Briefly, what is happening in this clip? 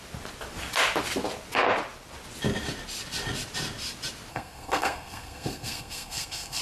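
Hardwood chair legs and stretchers knocking against a wooden workbench as the chair frame is handled, with a cloth rag rubbing over the wood between the knocks as excess glue is wiped from the joints.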